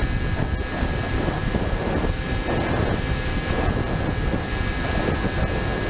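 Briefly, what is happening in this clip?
Onboard audio of an FPV model aircraft in flight.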